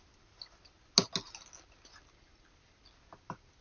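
A few faint clicks and light taps from the bass's control board of pots and an aerosol can of contact cleaner being handled. The sharpest click comes about a second in, and softer ticks follow near the end.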